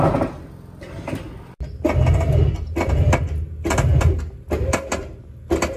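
Crash-damaged sheet metal of a Mercedes C43 AMG's unibody creaking and popping in several irregular bursts under the strain of a winch cable pulling the crumpled rear straight.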